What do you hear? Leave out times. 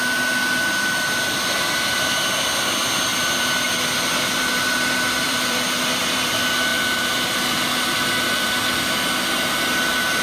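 CNC router spindle cutting a SIP panel, a steady high whine over the rush of its dust extraction.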